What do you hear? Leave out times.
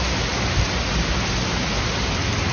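Heavy rain pouring onto a paved road and grass.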